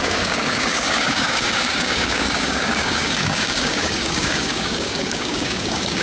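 Running water trickling steadily, with a brief knock or splash near the start and another about halfway through.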